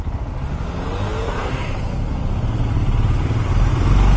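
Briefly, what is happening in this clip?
Royal Enfield Scram 411's single-cylinder engine running as the motorcycle rides on through slow traffic.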